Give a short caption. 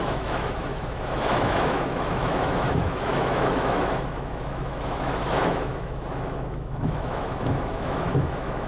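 Hurricane Ida's gusting wind and rain buffeting a car, heard from inside the cabin.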